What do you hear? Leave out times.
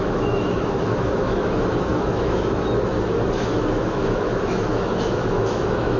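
Steady, loud machine drone with a constant hum, unbroken throughout.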